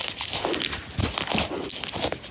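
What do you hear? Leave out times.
Dachshund chewing and biting on a stuffed plush toy: faint, irregular crunching and clicking of teeth and jaws working the fabric.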